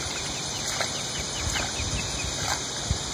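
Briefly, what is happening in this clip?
Outdoor ambience.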